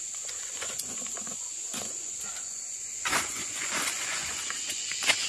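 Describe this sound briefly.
Insects chirring in a steady, high, even tone, with a few scattered knocks and rustles.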